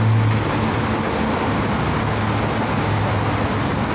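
Road traffic: a steady low engine hum over a constant rushing noise of passing vehicles, the hum strongest in the first moment and easing off later.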